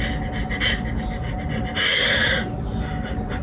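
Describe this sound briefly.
A woman crying, heard as sniffles and shaky, heaving breaths.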